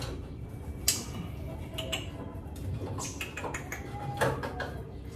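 Light clicks and small rattles of hands handling a wire birdcage, with a few short squeaks, the sharpest clicks about one and about four and a half seconds in.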